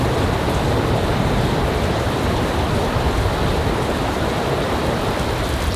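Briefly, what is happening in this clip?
Heavy rain falling steadily onto a waterlogged yard, a dense hiss with fine drop patter.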